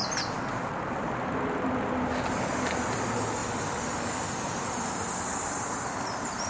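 Aerosol spray paint can hissing as paint goes onto a brick wall: a long steady hiss, faint at first and much stronger from about two seconds in until near the end. Birds chirp briefly at the start and again near the end, over a low steady hum.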